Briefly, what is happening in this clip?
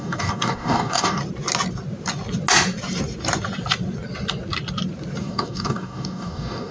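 Plastic S gauge locomotive shell being handled and pressed onto its chassis: scattered light plastic clicks and knocks, with a few sharper clicks as it snaps into place.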